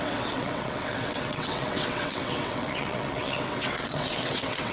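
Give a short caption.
Masking tape being peeled off freshly cap-painted wooden arrow shafts.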